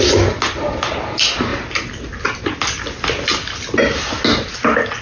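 Eating at the table: chewing and mouth sounds, with spoons clicking and scraping against ceramic bowls now and then in short, irregular taps.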